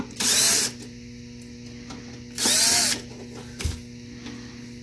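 Cordless drill-driver backing out the last two screws of a thermoelectric milk cooler's sheet-metal back plate: two short runs of about half a second each, two seconds apart, each winding up in pitch. A single light knock follows about a second after the second run.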